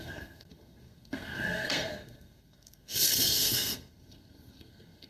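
A man's breath and mouth sounds while eating by hand: two softer breathy puffs with a small click, then a loud, sharp hiss of breath through pursed lips lasting nearly a second, about two and a half seconds in.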